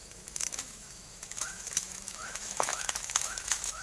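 Outdoor animal calls: short rising chirps about once a second, among clusters of sharp, high-pitched clicks.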